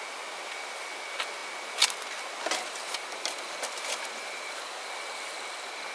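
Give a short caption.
Steady insect trilling high over a constant hiss.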